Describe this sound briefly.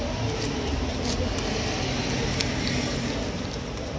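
A cat eating wet pâté food from a foil tray: soft, scattered chewing and licking clicks over steady background noise.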